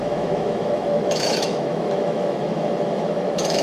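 A ratchet on the crankshaft bolt of a Gen 3 HEMI V8 turning the bare engine over by hand, to bring the intake lifter up to peak lift for degreeing the camshaft: two short bursts of ratchet clicking about two seconds apart, over a steady background hum.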